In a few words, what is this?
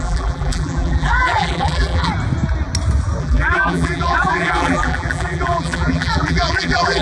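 crowd voices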